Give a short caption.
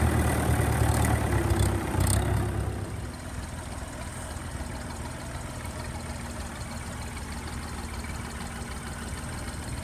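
Massey Ferguson 35X tractor's three-cylinder diesel engine running steadily under load while pulling a plough, heard up close from on the tractor.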